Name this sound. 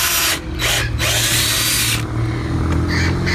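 cordless drill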